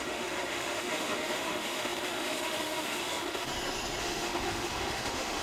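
Horizontal metal-cutting band saw running and cutting through rusty steel angle iron, a steady, even sawing noise without a break.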